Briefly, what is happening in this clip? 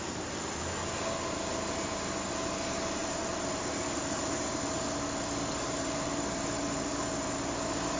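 A steady high-pitched buzz or trill.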